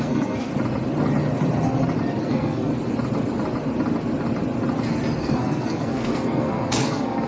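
Steady low din of a casino gaming floor with slot machines running, with faint game tones from the machine and a brief sharp hiss-like click about six and a half seconds in.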